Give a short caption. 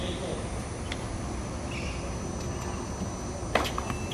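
Steady outdoor low rumble with faint background chatter.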